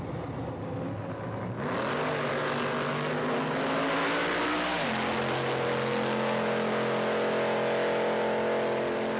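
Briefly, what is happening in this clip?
1967 Ford Mustang drag car's engine running at the starting line.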